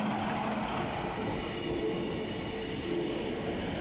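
Two coupled British Rail Class 153 diesel railcars passing close by. Their Cummins underfloor diesel engines and their wheels on the rails run loud and steady.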